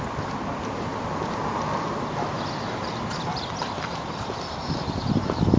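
Footsteps on pavement from a person walking while filming, over a steady outdoor hiss; the steps grow louder near the end.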